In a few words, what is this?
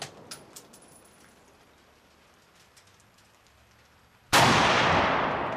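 rifle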